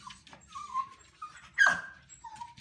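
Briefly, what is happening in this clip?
Corgis whining in excited greeting, a string of short high falling whines.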